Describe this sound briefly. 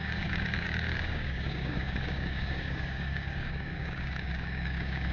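Motorcycle engine running steadily at an even road speed, heard from on board the moving bike together with wind and road noise.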